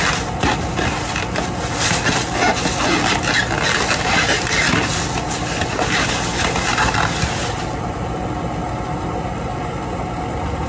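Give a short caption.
Thin plastic carrier bag crinkling and rustling as a styrofoam takeout container is handled and bagged, in two spells.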